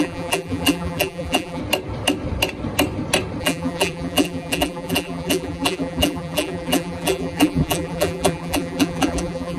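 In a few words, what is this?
hammer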